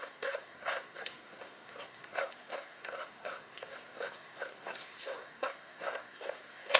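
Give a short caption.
Wooden spoon pressing and scraping thick cooked tamarind pulp through a metal mesh strainer.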